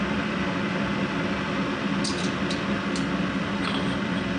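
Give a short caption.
Steady low room hum with a few light clicks and taps from a hand coffee grinder being handled over the dripper.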